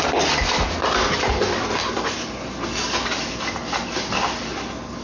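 Paper packaging being handled and unfolded, with a burst of crinkling right at the start, another about a second in, then lighter scattered rustles.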